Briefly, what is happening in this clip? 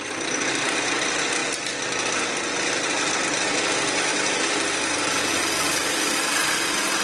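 A turning tool cutting into the inside of the mouth of a dry mountain ash (rowan) vase as it spins on a wood lathe: a steady, rough cutting noise.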